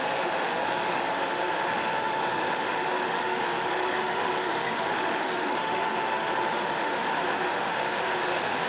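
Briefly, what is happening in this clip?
MAZ snowplough truck's diesel engine running steadily under way, heard from inside the cab, with a steady whine over it.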